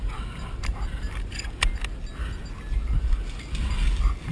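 Rustling and crackling of tall dry grass stalks with footsteps through them, scattered light clicks and a low wind rumble on the microphone.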